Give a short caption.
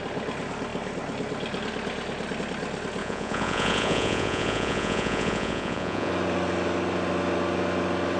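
Kubota tractor's diesel engine running.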